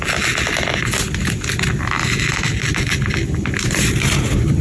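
A sheet of patterned craft paper being torn slowly by hand along a pencil line, with faint, irregular crackles and crinkling from the fibres giving way.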